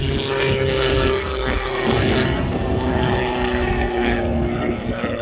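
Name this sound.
model airplane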